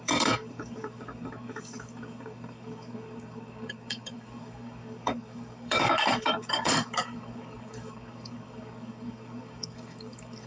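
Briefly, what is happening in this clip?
Glass dishes knocking and clinking against a stainless steel mixing bowl as ingredients are tipped in.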